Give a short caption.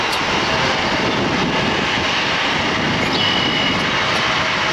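Gulfstream GV-SP's two Rolls-Royce BR700-series turbofans at takeoff power as the jet rolls down the runway and climbs away: a loud, steady jet noise with slow surges in its low rumble.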